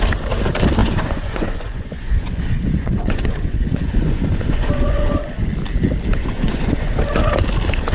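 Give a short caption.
Mountain bike riding fast down a rough, technical downhill trail: a steady rumble of wind on the microphone and tyres over roots and rocks, with frequent knocks and rattles from the bumps. Several times the disc brakes squeal briefly as the rider brakes.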